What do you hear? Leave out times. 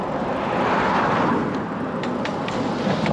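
Bicycle riding noise: a steady hum of tyres and drivetrain with wind on the microphone.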